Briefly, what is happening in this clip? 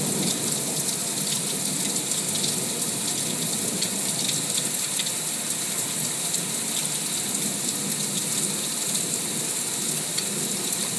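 Heavy rain falling steadily in a thunderstorm.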